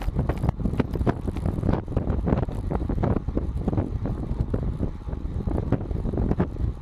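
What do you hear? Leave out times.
Bicycle ride picked up by a camera mounted under the saddle: constant irregular rattling and knocking from road vibration through the mount, with tyre and wind noise on the microphone.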